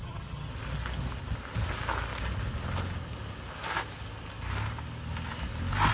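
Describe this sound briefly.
A 5th-gen Toyota 4Runner's engine revving up and down in short pulls as it crawls down a rock ledge, with scrapes and crunches of tyres on rock.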